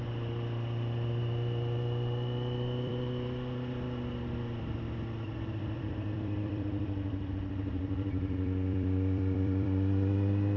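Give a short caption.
Road motorcycle engine running under way, heard from the rider's seat.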